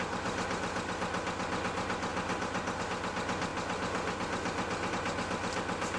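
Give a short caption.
Bobcat M611 skid-steer loader's engine running with an even, rapid beat.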